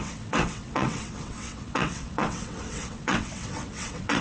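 Writing on a blackboard: about seven short, sharp taps and strokes at an uneven pace as Japanese characters are written.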